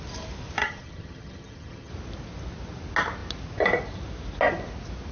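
Dry rolled oats poured into an empty stainless steel mixer-grinder jar with a brief rustling hiss, followed by three sharp clinks and knocks about a second apart as the bowl and the jar's lid are handled.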